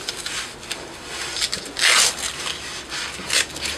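A Velcro hook-and-loop strap being pulled open and handled: faint rustling with one short rasp about two seconds in.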